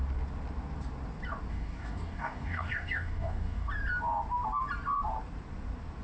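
Australian magpie singing: a quick run of short, sharp falling notes a second or two in, then a warbling phrase of notes jumping up and down in pitch about four seconds in.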